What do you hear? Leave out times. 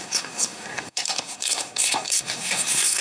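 Hand tools clinking and scraping against metal parts.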